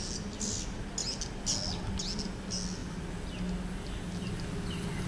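Edible-nest swiftlets calling: a run of short, high, hissy chirps, about two a second, then a few fainter chirps over the last couple of seconds, over a steady low background hum.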